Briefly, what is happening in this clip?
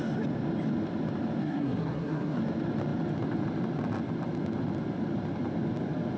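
Steady engine and airflow noise inside the cabin of a Boeing 777-200 climbing out after take-off.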